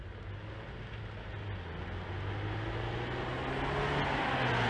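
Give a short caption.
A 2016 Ford Focus RS with its 2.3 EcoBoost turbocharged four-cylinder engine drives toward the listener and passes, the engine running at an even pitch and growing steadily louder.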